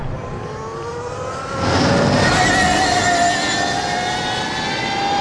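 Electric racing motorcycle's motor whine, several tones rising steadily in pitch as it accelerates. It grows louder with a rush of noise about one and a half seconds in as the bike passes, then fades out at the end.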